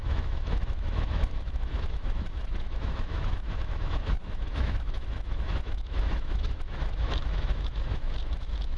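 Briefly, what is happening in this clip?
Land Rover 4x4 driving slowly along a rough, muddy, rutted track, heard from inside the vehicle: a steady low engine and drivetrain rumble with tyre and road noise and many small knocks and rattles from the uneven ground.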